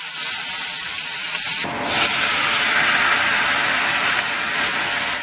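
Sauce sizzling and hissing in a hot frying pan as it is stirred, louder from about one and a half seconds in, easing off near the end.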